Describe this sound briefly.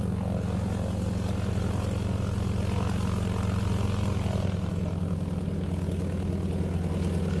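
Noorduyn Norseman's nine-cylinder radial engine just after start, turning the propeller.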